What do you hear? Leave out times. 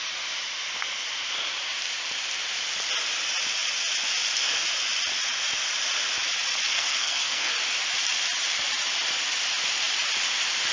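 Waterfall rushing with a steady hiss that grows gradually louder as it is approached.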